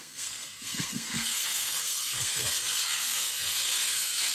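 Air rushing out of a motorcycle tyre through the open valve stem after the valve core is pulled. The hiss builds over the first couple of seconds, then holds steady and loud as the tyre deflates.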